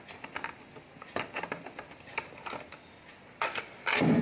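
Cassette tape being slid into a Pioneer car cassette deck's slot with small plastic clicks and rattles, then a loud mechanical clunk near the end as the deck's loading mechanism takes the tape in and engages, followed by a steady hum as the tape transport starts.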